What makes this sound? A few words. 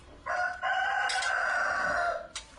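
rooster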